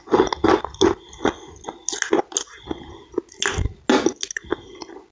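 Close-miked wet chewing of chalk-and-clay 'halva' in kaolin cream: soft squelching chews about two a second, with a faint crunch. About three and a half seconds in come two sharp, louder smacks of lips and fingers at the mouth.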